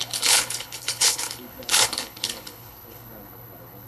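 A trading-card pack wrapper being torn open by hand: three crinkly rips about two thirds of a second apart, with a few smaller crackles after.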